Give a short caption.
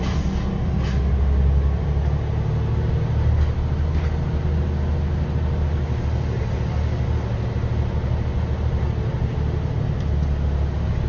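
Scania OmniCity double-decker bus under way: a steady low diesel engine drone with road noise, swelling and easing as the bus speeds up and slows.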